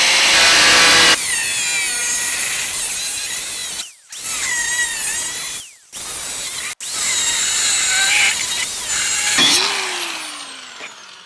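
Corded angle grinder with a cutoff wheel cutting through the steel side of a dump truck bed, spinning up at the start and cutting with a whine, broken by a few short sudden stops. About nine and a half seconds in it is let off and spins down with a falling pitch.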